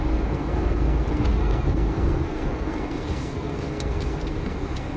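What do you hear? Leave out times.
A car driving at low speed.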